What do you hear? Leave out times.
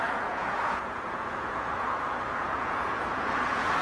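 Steady, loud rushing noise that swells and eases.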